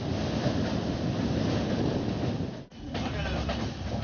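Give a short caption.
A passenger train running over a steel truss bridge, heard from the open doorway: a loud, steady rumble and clatter of wheels on rail and girders.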